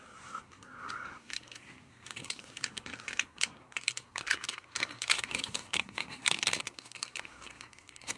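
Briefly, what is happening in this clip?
Clear plastic packaging of a shrink-charm kit crinkling and crackling as fingers pick and pull at it, trying to tear it open by hand. The crackles come irregularly throughout.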